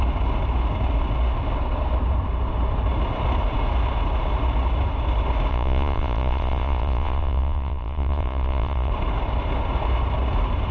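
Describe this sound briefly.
Motorcycle running on the road, its engine under steady wind and road noise on the bike-mounted microphone.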